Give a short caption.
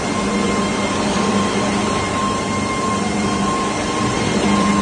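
Steady machinery din from hydraulic die-cutting presses running in a workshop.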